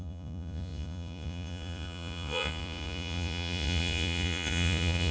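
A vehicle horn gives one short, loud toot about two and a half seconds in, over a running engine's low rumble that grows louder toward the end.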